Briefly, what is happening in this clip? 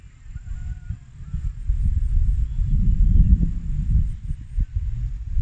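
Wind buffeting the phone's microphone in irregular gusts, a low rumbling that swells and fades.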